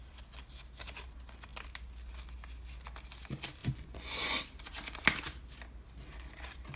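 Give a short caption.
Thin printed paperboard from an ice cream box being folded and creased by hand: scattered crinkles, scrapes and clicks.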